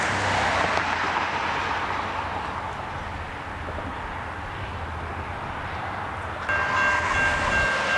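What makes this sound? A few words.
crossing bell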